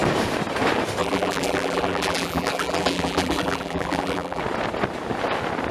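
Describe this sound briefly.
Two trains running side by side at speed: the loud running noise and irregular wheel clatter of an EMU local train heard from its open doorway, mixed with the rush of Rajdhani Express coaches passing close alongside.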